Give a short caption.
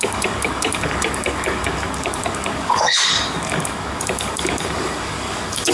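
An African grey parrot's beak clicking and nibbling on the plastic trigger of a spray bottle: rapid small clicks in two spells.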